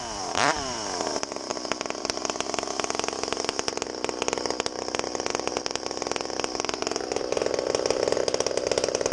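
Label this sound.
chainsaw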